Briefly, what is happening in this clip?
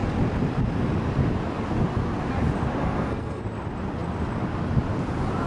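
Street traffic and a Luas light-rail tram rolling slowly past, a steady low rumble.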